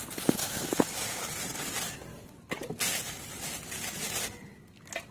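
Thin plastic bag of small round eggplants rustling and crinkling as it is handled on a dial scale, with two sharp clicks about half a second apart near the start.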